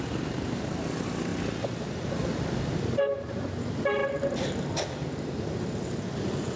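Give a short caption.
Motor scooter riding through dense city traffic: steady engine and road rumble.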